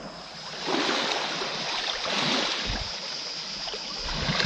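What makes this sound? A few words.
sea waves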